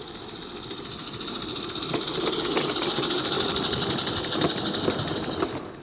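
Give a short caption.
Small live-steam garden-railway locomotive chuffing rapidly as it passes close by hauling a coach. The sound grows louder.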